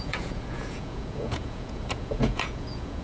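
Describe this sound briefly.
A few faint, sharp clicks, about three or four, over low steady background noise.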